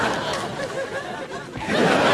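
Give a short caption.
Sitcom studio audience laughing.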